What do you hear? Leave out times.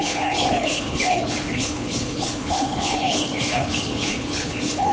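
Birds in a morning chorus.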